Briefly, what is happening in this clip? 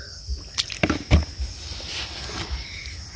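Hands scooping and sloshing through shallow muddy water and wet sand while digging out snails, with many small irregular splashes and trickles. A steady high-pitched insect drone runs underneath.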